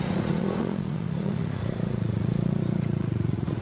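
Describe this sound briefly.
Busy road traffic passing close by: motor scooters, cars and trucks with their engines running.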